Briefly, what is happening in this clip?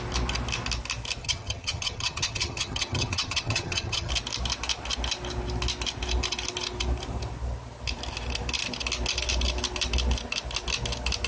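Hamster licking the metal spout of a drinking bottle, a rapid run of tiny ticks from the spout's ball valve.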